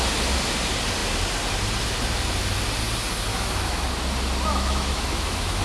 herne-unser fritz - am westhafen